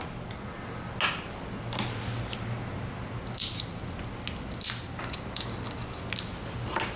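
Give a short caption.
Small plastic packaging being handled: a tiny clear-wrapped foam meat tray is uncovered and tipped out.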